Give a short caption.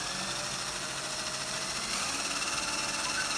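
Cordless drill spinning a washing-machine motor that is being used as a generator.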